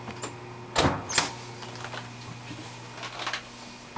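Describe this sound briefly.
Scattered knocks and bumps of footsteps and cabin doors and fittings over a steady low hum.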